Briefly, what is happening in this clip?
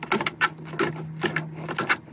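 Kitchen knife chopping onion and tomatoes on a wooden cutting board: quick, uneven knocks of the blade striking the wood.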